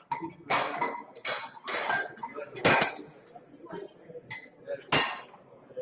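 Metal weight plates being loaded onto a barbell, giving several sharp clanks and clinks spread over a few seconds, with low voices murmuring between them.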